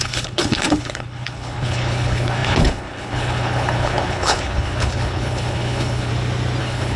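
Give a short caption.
Steady low hum of a car idling.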